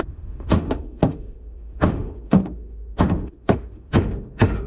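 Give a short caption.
Cordless reciprocating saw cutting through a car's sheet-steel firewall.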